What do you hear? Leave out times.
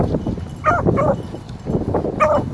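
A young bluetick coonhound bays in a string of short, pitched barks while trailing a rabbit, the sign that the hound is on the scent. Under the baying there is a crunch and rustle of footsteps through dry brush.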